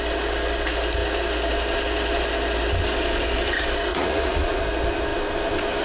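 Steady hum of a pulsed jewelry laser welder, with a few sharp clicks of laser pulses firing on a hollow gold earring to fill its holes. Two of the clicks come close together about four seconds in.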